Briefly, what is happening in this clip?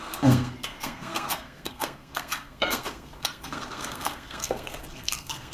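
Wooden fork scraping and clicking against a dinner plate as it picks up stir-fried vegetables, in scattered short strokes.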